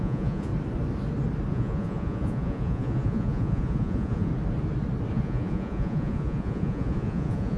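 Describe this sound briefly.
Steady running noise of a CRH (Hexie) high-speed train heard inside the passenger car at speed: a low rumble of wheels on rail and air rushing past.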